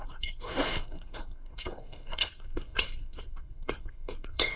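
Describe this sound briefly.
Close-up eating of pho.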